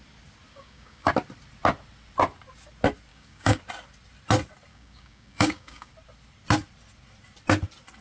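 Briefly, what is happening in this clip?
A blade chopping on wood in sharp single strokes, unevenly spaced.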